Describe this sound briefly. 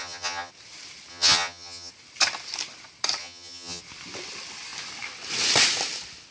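Steel pole chisel (dodos) chopping into a harvested oil palm fruit bunch on the ground: about eight sharp, irregular strikes.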